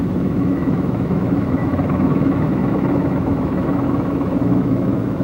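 Sikorsky skycrane heavy-lift helicopter in flight, its twin turboshaft engines and six-blade main rotor giving a steady, distant low drone.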